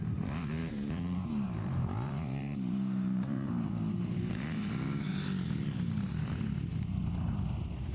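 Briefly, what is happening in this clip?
Dirt bike engines revving hard, two bikes overlapping, their pitch climbing and dropping again and again as the riders accelerate and shift gear.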